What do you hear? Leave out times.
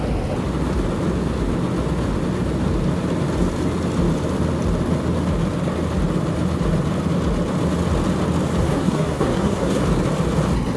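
Heavy diesel farm machinery running steadily, a combine harvester or tractor at work.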